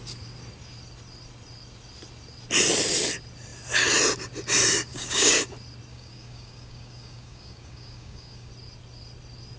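A person sobbing: four loud, ragged breaths between about two and a half and five and a half seconds in, over steady cricket chirping.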